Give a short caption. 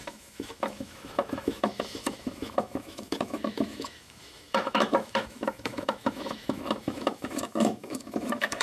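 A hand screwdriver unscrewing a steel cabinet-hinge mounting plate from the inside of a cabinet side.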